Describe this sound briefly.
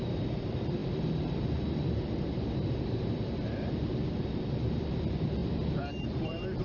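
Steady loud rush of air over an engineless glider's canopy and fuselage as it descends on the landing approach with the spoilers in use, heard from inside the cockpit.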